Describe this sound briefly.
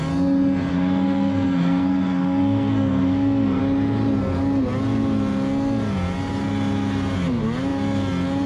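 Naturally aspirated Ski-Doo Summit 850's two-stroke twin engine pulling at wide-open throttle up a long climb in deep snow. It holds a steady high pitch.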